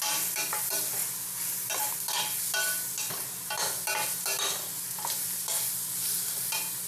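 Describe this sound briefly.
Diced chicken gizzard dropped into hot oil in a stainless steel pot.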